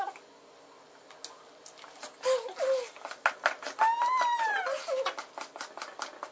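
Spoon stirring thick cake batter in a stainless steel bowl, with scattered clicks and scrapes against the metal. Over it come a few short high vocal sounds and, about three and a half seconds in, a longer voice-like call that rises and then falls in pitch.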